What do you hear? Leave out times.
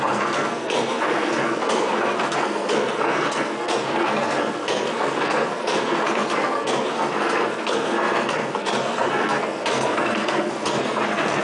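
SKY-201A automatic rope tipping machine running, a continuous mechanical clatter with sharp clicks repeating at an even rhythm as it cycles through feeding braided rope and forming its celluloid-film hook tips.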